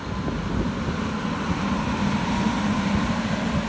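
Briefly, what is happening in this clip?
A fire engine's diesel engine rumbles as it pulls away.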